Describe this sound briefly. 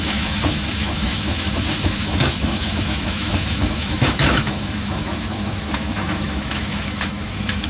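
Diced onion and minced garlic sizzling steadily in oil in a nonstick frying pan as they are sautéed soft and fragrant.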